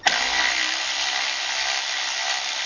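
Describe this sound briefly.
Cordless electric ratchet running with a deep 10 mm socket, spinning an upper studded bolt out of the EGR bypass valve flange.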